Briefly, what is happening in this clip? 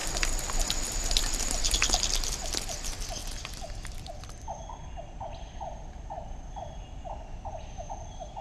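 Tropical forest ambience: heavy rain pattering and dripping, with a high insect drone that swells and fades.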